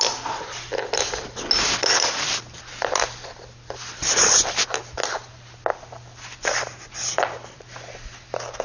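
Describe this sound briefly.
Dominoes being set down one at a time on a wooden floor.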